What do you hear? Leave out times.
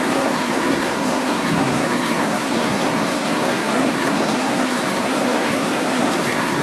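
Steady rush of water circulating through aquarium tanks, with a constant low hum from the pumps.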